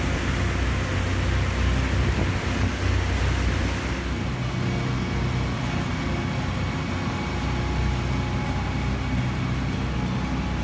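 A boat's engine running steadily underway, a constant low hum, with the rushing wash of water from its wake.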